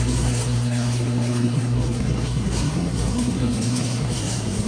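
Steady low hum and hiss of open refrigerated produce display cases in a supermarket, with a steady tone in the hum that stops about four seconds in.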